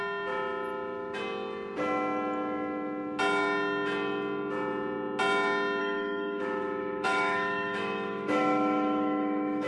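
Clock-tower bells chiming the hour at eleven o'clock: a sequence of strikes on bells of several different pitches, about three every two seconds, each ringing on into the next.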